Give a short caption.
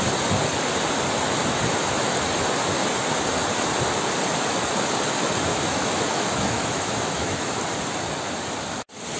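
Spring water rushing and splashing down a rocky cascade in a steady rush.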